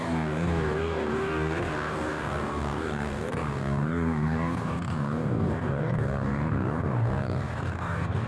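Dirt bike engine revving, its pitch rising and falling over and over with the throttle.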